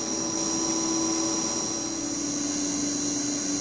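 Steady electrical hum with a faint, thin high-pitched whine above it.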